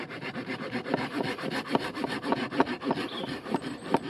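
Florabest folding pruning saw cutting through a seasoned elm log, the blade rasping in the kerf with quick, short back-and-forth strokes.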